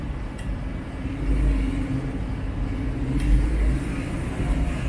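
Low steady rumble with a hum, heavier from about a second in, and a few faint clicks.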